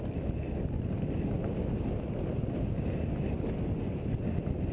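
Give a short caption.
Mountain bike descending a dirt fire road: a steady rush of wind on the microphone mixed with tyres rolling over gravel.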